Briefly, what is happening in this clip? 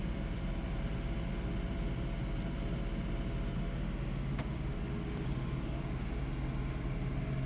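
John Deere 3046R compact tractor's diesel engine running steadily under snowblowing work.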